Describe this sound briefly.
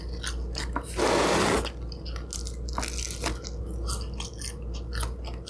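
Close-miked chewing and biting of a cheese pizza slice, with many small wet mouth clicks.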